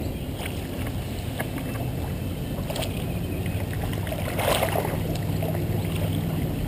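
Steady low rumble of wind on a small action camera's microphone and water around a kayak, with a short splash about four and a half seconds in.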